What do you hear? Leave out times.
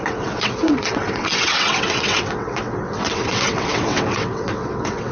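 Paper rustling and crinkling in short bursts as a child's hands unfold and open a paper note.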